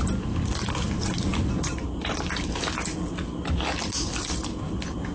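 Hands squeezing and squishing wet, sticky pizza dough, working yeast water into it: soft squelches with scattered short clicks.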